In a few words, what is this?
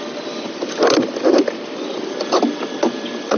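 swivel seat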